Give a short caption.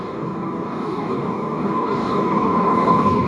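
Newag Impuls 2 (45WE) electric multiple unit drawing into a station, its rumble growing louder as it nears.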